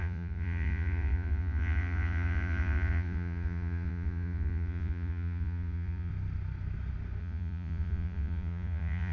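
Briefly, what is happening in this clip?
Motorcycle engine running on the move, with road and wind noise, its pitch rising and falling with the throttle.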